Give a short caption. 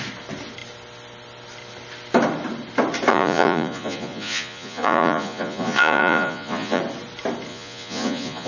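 Wooden cross supports knocking and clunking as they are dropped into the tops of wooden folding sawhorses: scattered knocks.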